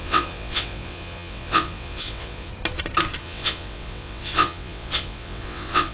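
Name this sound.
electric fence energizer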